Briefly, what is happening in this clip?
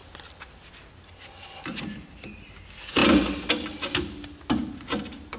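Pliers working a handbrake cable free of a rear drum brake's shoe lever: scattered sharp metal clicks and rattles.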